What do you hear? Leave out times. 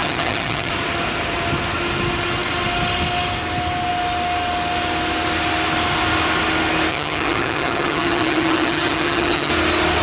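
Claas Jaguar 970 forage harvester's V8 engine and chopper running under load as its Orbis header cuts and chops tall sorghum, with the tractor hauling the trailer alongside.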